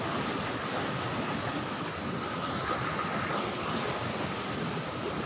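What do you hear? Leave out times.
Steady rushing of a fast-flowing stream running in a stone-walled channel.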